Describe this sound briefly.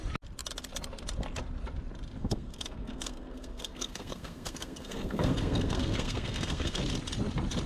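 Mountain bike rolling down a dirt trail: tyre rumble and frame and chain rattle over roots and rocks, mixed with wind noise on the camera's microphone.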